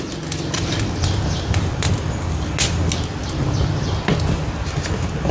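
Wood fire crackling under a wok of mussels, scattered sharp clicks and pops with one loud pop about two and a half seconds in, over a low steady rumble.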